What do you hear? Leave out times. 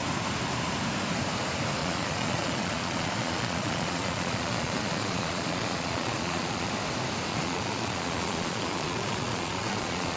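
Swollen floodwater of a river rushing over rocks: a steady rushing noise.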